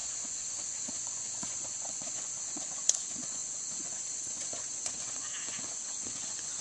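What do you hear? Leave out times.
Hoofbeats of a Thoroughbred horse trotting on a sand-and-gravel arena, a light irregular patter of ticks, under a steady high hiss.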